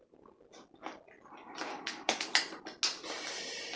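Shiny plastic mailer package crinkling and crackling in the hands as it is pulled at to be opened, with sharp crackles from about one and a half seconds in and a steadier rustle about three seconds in.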